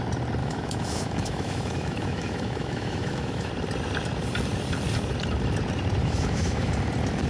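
A freshly landed kapuran fish flapping against dry grass and twigs: scattered faint crackles, coming thicker and louder near the end, over a steady low outdoor rumble.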